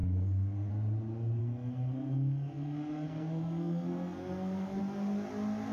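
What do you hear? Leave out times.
Toyota Corolla AE111's four-cylinder engine doing a full-throttle dyno pull.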